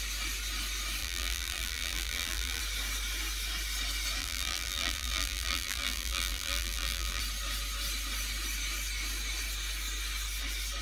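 Homemade sharpening block of valve-lapping powder set in epoxy, rubbed back and forth on a glass plate with wet silicon carbide grit. It makes a steady gritty scraping hiss as its face is lapped flat.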